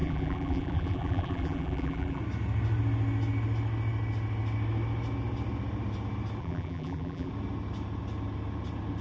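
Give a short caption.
Loaded mining haul truck driving past, its large diesel engine running as a steady low drone that swells and eases slightly.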